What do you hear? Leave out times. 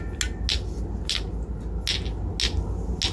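A series of about a dozen short, sharp clicks at an uneven pace.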